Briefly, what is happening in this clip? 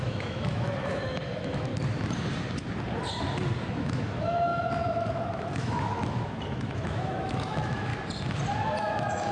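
Many voices chattering in a large gym, with basketballs bouncing on the hardwood court throughout.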